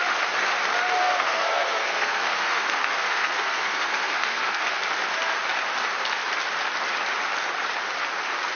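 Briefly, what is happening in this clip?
A large indoor audience applauding steadily and at length, a long ovation for a speaker at the podium.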